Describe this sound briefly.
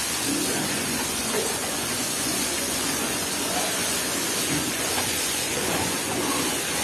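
A steady hiss with a few faint short grunts from piglets feeding.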